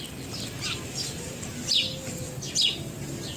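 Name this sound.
bird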